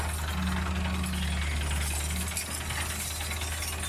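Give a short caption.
Massey Ferguson tractor's diesel engine running loud and steady.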